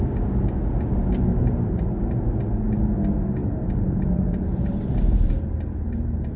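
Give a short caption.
Steady low road and tyre rumble inside the cabin of a BMW i4 M50, an electric car, driving on a country road, with no engine note.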